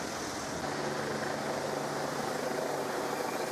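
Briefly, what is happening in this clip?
Motorcade cars and escort vehicles passing on a wet road: steady traffic and tyre hiss.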